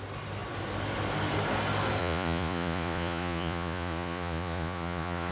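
Steady rumble of motor traffic with a low engine hum, growing a little louder in the first second and then holding level.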